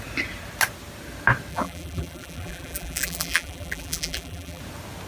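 A few small plastic clicks and taps from handling and uncapping a lipstick sample tube. The sharpest click comes about one and a half seconds in, followed by a quick run of faint ticks near the middle.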